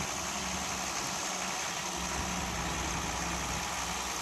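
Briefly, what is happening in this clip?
John Deere 4440's turbocharged six-cylinder diesel engine running steadily as the tractor is driven slowly.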